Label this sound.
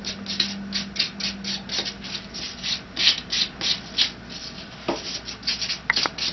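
nail file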